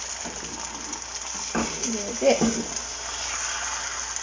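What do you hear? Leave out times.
Beaten egg sizzling steadily in hot oil in a frying pan.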